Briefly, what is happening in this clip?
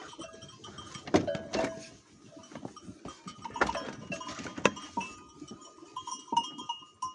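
Sheep moving about in a barn, a bell on one of them tinkling on and off among scattered knocks and rustles.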